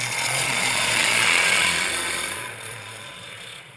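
Stock cars racing past on the oval, their engines growing louder to a peak about one and a half seconds in and then fading as they go by.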